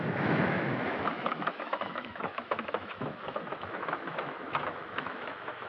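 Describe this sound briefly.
Steady rush of stormy wind and rain on an old film soundtrack.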